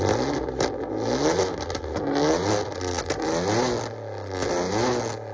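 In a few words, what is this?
car exhaust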